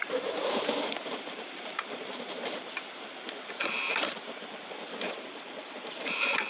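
Outdoor ambience: a small bird or insect gives a short chirp about twice a second, with a few sharp clicks, the loudest near the end, and a brief rustle about half a second in.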